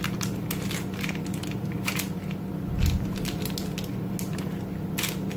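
Scissors cutting along the edge of foil-lined bubble wrap insulation (Reflectix): faint, scattered snips and crinkling of the foil.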